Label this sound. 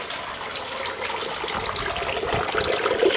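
fountain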